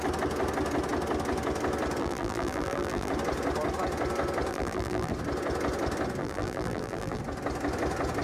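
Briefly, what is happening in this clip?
Vintage tractor engine idling steadily with an even, rapid beat.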